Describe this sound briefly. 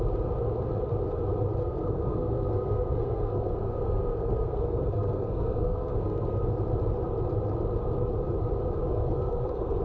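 Steady rush of wind and tyre noise from a road bicycle rolling along asphalt at speed, heard through a camera mounted on the bike.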